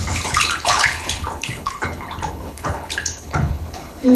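Bathwater sloshing, with small irregular splashes, as a child moves around in a full bathtub.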